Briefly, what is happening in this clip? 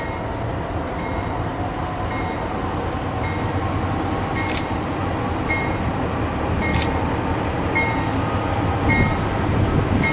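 Norfolk Southern GE C40-8W diesel locomotives moving slowly along street track, engines running with a steady low rumble.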